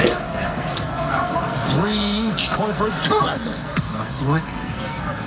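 NBA game broadcast audio playing at low level: a commentator's voice over the bouncing of the basketball on the court.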